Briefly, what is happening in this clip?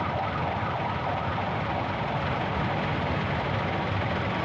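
Dense street traffic: jeepney, bus and motorcycle engines running steadily close by.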